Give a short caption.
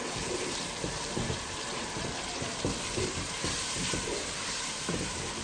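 Onions and blended tatashe peppers frying in red palm oil in a large pot, a steady sizzle as they are stirred with a wooden spoon.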